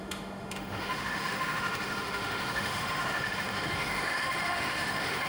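Two clicks, then a KitchenAid Artisan stand mixer's motor starts about a second in and runs steadily on its slowest speed with a steady whine. Its flat beater turns flour and liquid into batter in the steel bowl.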